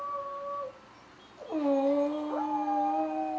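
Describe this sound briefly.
Tricolour Pembroke Welsh corgi howling: a short falling first note.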